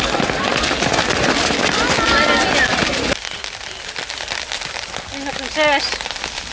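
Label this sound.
crowd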